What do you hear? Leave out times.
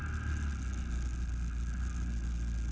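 Quad (ATV) engine running under way on a muddy trail, heard close up from a camera on its front rack.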